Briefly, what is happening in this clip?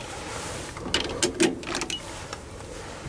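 A string of sharp metallic clicks and knocks as lathe tooling is handled and the brass pipe is taken out of the three-jaw chuck.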